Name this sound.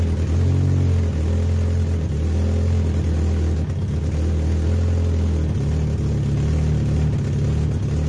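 car engine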